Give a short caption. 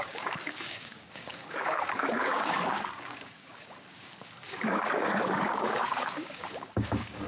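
Canoe paddle strokes through calm lake water.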